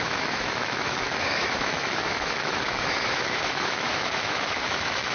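Steady heavy rain falling, an even continuous patter of drops with no single strike standing out.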